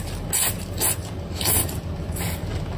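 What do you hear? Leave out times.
Close-up eating sounds.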